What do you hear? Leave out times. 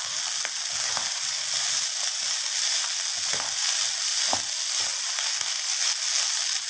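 Fried rice sizzling steadily in a non-stick wok as a wooden spatula stirs and turns it, with scattered light scrapes and taps of the spatula on the pan.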